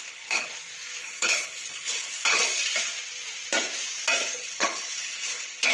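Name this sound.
frying onions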